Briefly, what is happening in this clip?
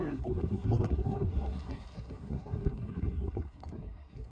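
Kayak paddling on a lake.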